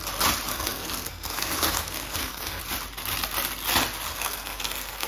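Clear plastic bag crinkling as it is handled and turned over in the hands, an uneven rustling and crackling.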